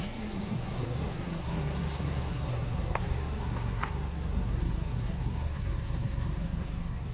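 SsangYong Tivoli compact SUV driving slowly past and away on a paved road: a steady low engine and tyre rumble, a little stronger about four and a half seconds in.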